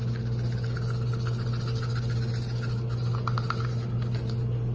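Brown sugar poured and scraped from a small bowl into a glass mixing bowl, making a light scratching and patter, over a steady low hum.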